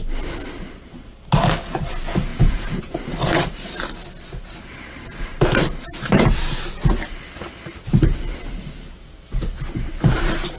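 Box cutter slicing through the tape seal along the seam of a cardboard box, with short scrapes, knocks and rustles of the cardboard being handled every second or two.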